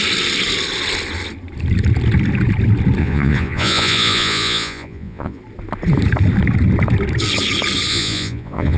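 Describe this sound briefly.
A diver breathing underwater through a diving regulator.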